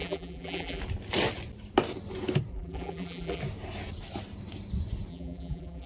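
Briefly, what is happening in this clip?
Plastic packaging being handled: a courier mailer bag, zip-lock bags and bubble wrap rustling and crinkling, with frequent irregular sharp clicks and taps.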